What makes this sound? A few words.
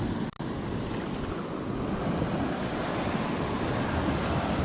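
ocean waves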